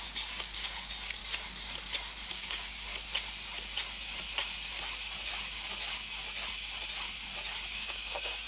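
Repeated scraping strokes, about two to three a second, as a hand tool is pushed along a staked bamboo pole, shaving fine fluffy fibres for fire tinder. A steady high insect buzz comes in about two and a half seconds in and grows louder until it is the loudest sound.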